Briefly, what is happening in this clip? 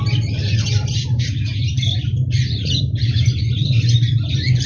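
Many small birds chirping and twittering without a break, over a steady low hum.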